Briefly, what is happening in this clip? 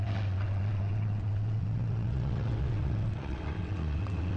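Case 580M backhoe loader's diesel engine running under work, steady and loud.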